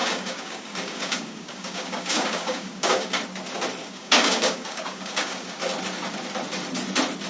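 Downpour heard through a closed window: a steady hiss with irregular knocks and splashes of rain, the loudest about four seconds in.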